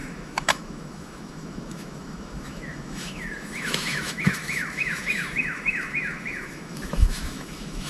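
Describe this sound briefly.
A bird singing faintly.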